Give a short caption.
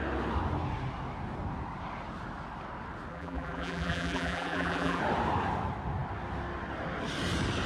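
Wind rumbling on the microphone while cycling along a road, with cars swishing past on the wet road.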